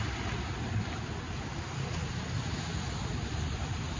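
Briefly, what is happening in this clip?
Sea waves breaking and washing over shoreline rocks.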